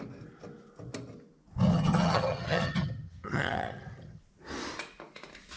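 Handling noise close to the microphone as the camera is moved: irregular rubbing and knocking in rough bursts, loudest about one and a half to two and a half seconds in, with breathing.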